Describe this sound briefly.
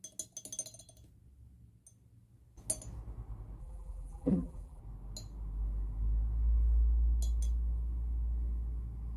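Light clicks and clinks of watercolour supplies being handled: a glass water jar and a metal palette tin set down and moved.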